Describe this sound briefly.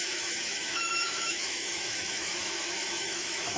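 Band saw running steadily, its blade resawing a wooden board into thin slabs.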